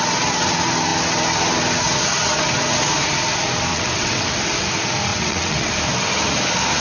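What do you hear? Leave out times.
A steady mechanical drone.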